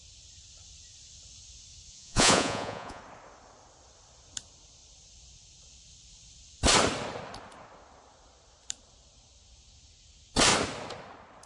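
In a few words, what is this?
pistol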